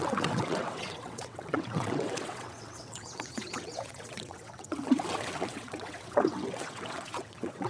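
Water splashing and sloshing beside a kayak as a hooked smallmouth bass thrashes at the surface on the line.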